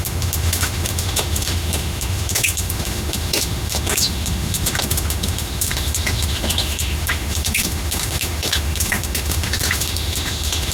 Soviet missile silo Viimsi, water drips
water drips from the roof of a former Soviet bunker in Viimsi near Tallinn
Harjumaa, Estonia, 17 May 2010, 21:04